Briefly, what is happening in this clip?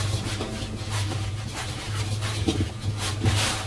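Hands working soft griddle-bread dough in a metal bowl.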